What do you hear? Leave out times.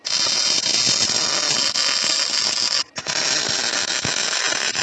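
Wire-feed welder's arc crackling as it welds a round steel tube to a flat steel mounting plate. It starts as a string of short tack-weld bursts.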